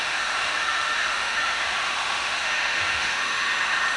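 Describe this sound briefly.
Corded electric heat gun blowing steadily: an even airy rush with a faint high whine.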